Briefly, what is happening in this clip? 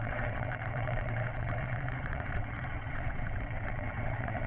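Small go-kart engine running steadily as the kart drives along the track, with no sharp revving or stops.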